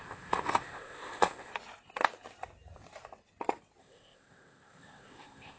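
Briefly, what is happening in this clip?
Hard plastic clicks and scraping as the lid unit of a Prestige pull-cord hand chopper is pressed and twisted by hand to lock its housing shut, with several sharp snaps.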